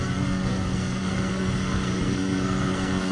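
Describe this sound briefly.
Jet ski engine running steadily at cruising speed.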